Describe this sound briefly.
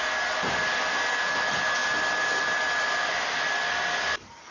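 Electric hot air gun running, its fan blowing air with a thin steady whine while it heats old paint on a car roof.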